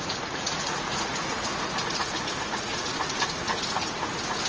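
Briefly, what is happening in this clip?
Steady rain from a hurricane's outer band, with many separate drop hits ticking throughout.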